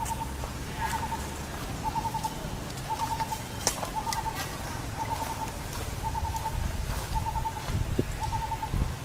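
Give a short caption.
A bird calling faintly.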